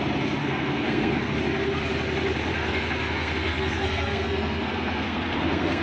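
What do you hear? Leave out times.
Diesel bus engine idling with a steady low hum, heard from inside the coach's cabin.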